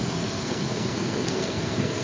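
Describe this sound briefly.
Chicken pieces frying in oil in a stainless steel pan, a steady sizzle with small crackles throughout.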